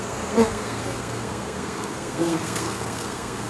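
A colony of honeybees buzzing steadily around an open hive.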